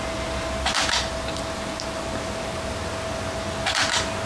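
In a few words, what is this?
camera shutter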